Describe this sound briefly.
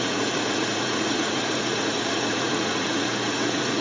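South Bend 13-inch lathe running, turning a metal part with chips coming off the tool. A steady machine noise.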